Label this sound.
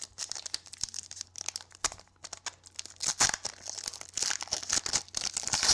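card pack wrapper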